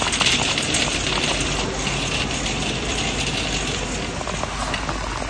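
Metal wire shopping cart rattling and clinking steadily as it is pushed along a concrete store floor, heard from a phone lying in the cart's basket.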